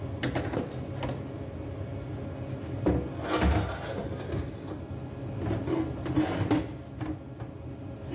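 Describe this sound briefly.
Knocks and clatters of metal parts and tools being handled on a workbench.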